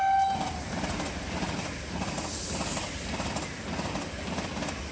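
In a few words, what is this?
passing train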